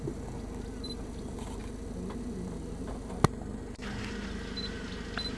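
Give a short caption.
Steady low hum of the tour vehicle's idling engine.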